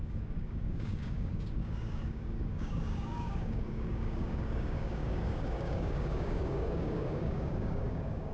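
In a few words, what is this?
passing vehicle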